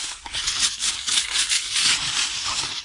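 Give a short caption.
Dry fallen leaves rustling and crunching as Hungarian Vizsla puppies run and tumble through them.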